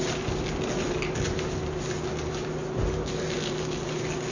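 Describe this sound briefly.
Sprinkles shaken from a small jar onto cookie dough on a parchment-lined baking sheet: a faint scattered patter and rattle of tiny grains.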